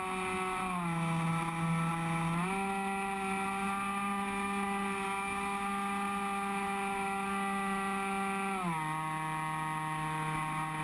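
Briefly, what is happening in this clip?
Electric motor and propeller of an FPVRaptor model plane, heard from the camera on the airframe: a steady whine whose pitch steps down and back up several times as the throttle is eased and opened in flight.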